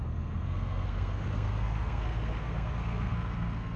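Pickup truck driving slowly past close by: a low, steady engine note with exhaust and road noise, growing louder about half a second in and easing off slightly near the end.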